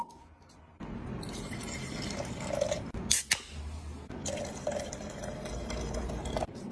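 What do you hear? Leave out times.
A few sharp clicks and knocks.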